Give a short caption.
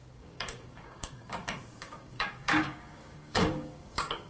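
Irregular metal knocks and clinks, about eight of them, as the chuck and fittings at the headstock of a Jet wood lathe are handled while the lathe stands still.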